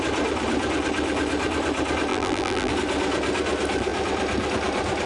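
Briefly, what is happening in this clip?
Sailboat's engine running steadily, a rapid, even clatter under way.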